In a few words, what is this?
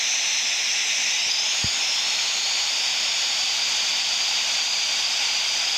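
static noise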